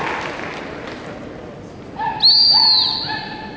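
A long, shrill blast on a gundog whistle about two seconds in, with shorter, lower whistle notes around it. It is the stop whistle, which halts a running Labrador and sits it down. Under it the hall's background noise dies away.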